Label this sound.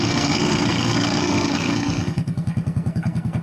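boat engine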